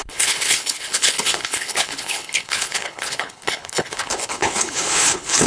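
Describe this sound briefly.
Cardboard packaging being handled: a stiff cardboard insert and box flaps scraping and rustling as the box is opened and the insert lifted out.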